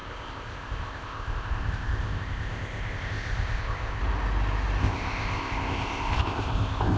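Low rumble of an approaching vehicle, growing steadily louder.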